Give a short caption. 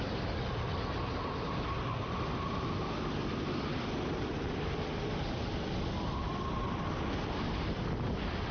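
Racing kart engine running at race pace, its note rising and falling as the throttle opens and closes, over a steady rush of wind and rolling noise.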